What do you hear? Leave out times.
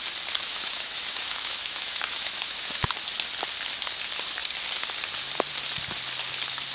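Water drops falling on leaf litter in a foggy forest: scattered, irregular ticks over a steady hiss.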